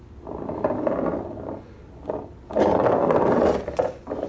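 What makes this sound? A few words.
cat toy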